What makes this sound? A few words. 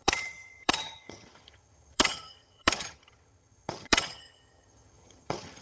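gunshot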